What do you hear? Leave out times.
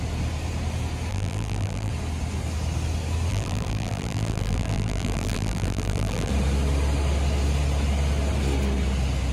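Cessna 172's piston engine and propeller running steadily, heard inside the cabin with wind noise, during the approach to landing.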